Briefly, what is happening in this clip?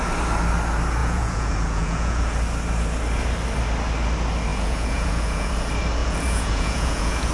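Steady rumble of vehicle traffic on a city street.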